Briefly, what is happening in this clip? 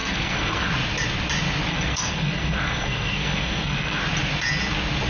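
Dalmatian puppies eating and licking food from stainless steel bowls: faint lapping and chewing, with a few scattered sharp clinks of tongue and food against the metal.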